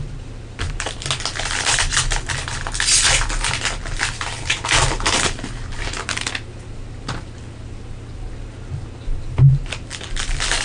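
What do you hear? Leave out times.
Foil trading-card packs crinkling and tearing open by hand, in two long stretches of rustling with a few sharp clicks in between.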